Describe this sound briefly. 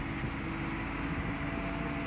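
Heavy diesel engines of a Fendt tractor and a Cat 315C tracked excavator running steadily under load, pulling a stuck trailer out of the mud.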